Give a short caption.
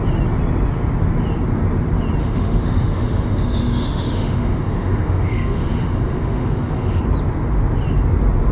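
A car driving at road speed: steady engine and tyre noise heard from inside the cabin.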